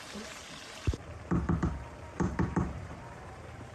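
Sliced onions sizzling in oil in a frying pan; the sizzle cuts off abruptly about a second in as liquid sauce is added to the pan. Then two quick sets of three sharp knocks against the pan.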